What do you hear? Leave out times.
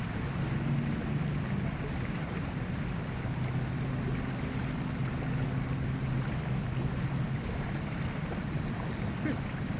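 Steady rush of river water running over rocks, an even noise with a low hum underneath.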